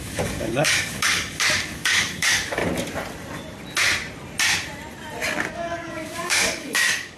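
A hammer strikes the back of a long knife to drive it through a whole fish on a wooden chopping block, cutting it into steaks. The sharp knocks come in runs: five at about two and a half a second, then two, then three near the end.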